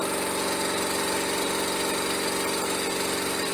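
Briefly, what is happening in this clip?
Air compressor motor running steadily.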